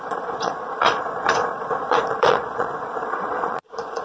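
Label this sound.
spatula stirring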